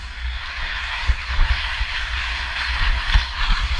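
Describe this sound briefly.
Skis hissing and scraping over hard, crusty snow on a downhill run, swelling and easing with the turns, under a steady rumble of wind buffeting the action camera's microphone. Scattered short knocks run through it.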